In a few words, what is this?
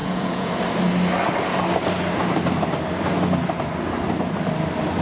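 train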